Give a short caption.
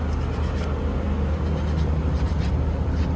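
Sandpaper on a block scraping in repeated short, scratchy strokes over a painted metal motorcycle handlebar clamp, sanding off the old chipped paint before repainting. A steady low hum runs underneath.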